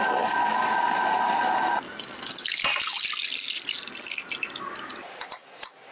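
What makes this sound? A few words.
cooking sounds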